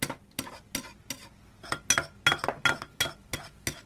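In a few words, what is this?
utensil on bowl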